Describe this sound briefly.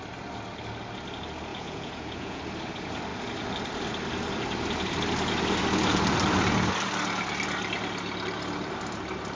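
Classic cars driving slowly past one after another on a cobbled street, with engines running and tyres rumbling over the setts.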